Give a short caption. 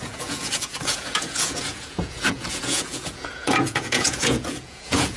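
Molded floor carpet of a Toyota pickup being pressed and shifted into place: rustling and scraping, broken by a run of sharp clicks and knocks as its edge clips are pushed onto the body lip.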